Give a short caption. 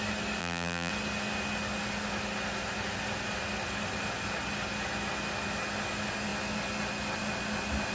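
Countertop blender motor running steadily at a single speed, blending chopped asparagus in water.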